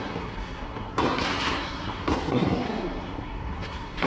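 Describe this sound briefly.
Tennis rally on a clay court.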